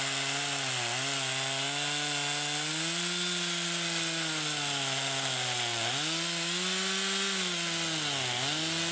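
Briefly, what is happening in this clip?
Chainsaw cutting into a log, its engine pitch dipping again and again as the chain bites into the wood.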